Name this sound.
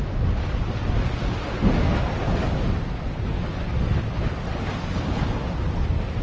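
wind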